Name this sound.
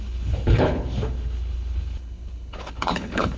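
cabinet door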